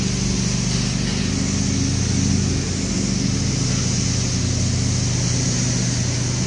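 A steady low mechanical hum, like a running engine, with a constant high-pitched hiss above it.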